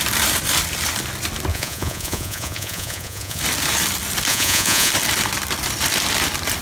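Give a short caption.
Dry rice vermicelli crackling and rustling as a hand feeds the brittle bundles into a pot of near-boiling water.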